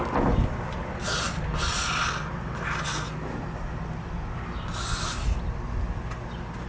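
Aerosol spray lubricant hissing out in four short bursts onto a stiff seat-tilt mechanism to loosen it.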